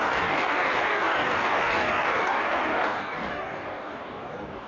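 Audience applauding, the clapping dying away from about three seconds in.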